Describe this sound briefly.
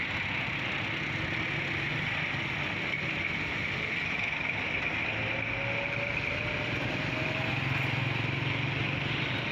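Steady din of a busy road in traffic: the engines and tyres of cars, vans, trucks and motorcycles running close by, heard from a vehicle moving among them.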